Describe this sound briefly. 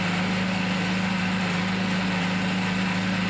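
John Deere tractor's diesel engine running steadily under load while pulling a small square hay baler.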